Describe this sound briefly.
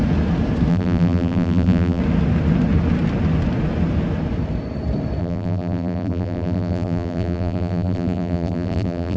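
N scale model trains running on layout track.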